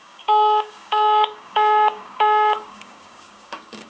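Mobile phone call-ended tone just after a call is hung up: four short, loud beeps about two-thirds of a second apart, each one a steady chord of several notes.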